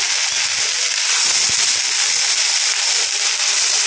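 Washed mixed sprouts sizzling in hot olive oil in a frying pan on high heat: a steady hiss.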